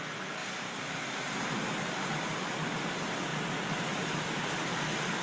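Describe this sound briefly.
Ready-mix concrete mixer truck's diesel engine running steadily as it drives the drum during the pour.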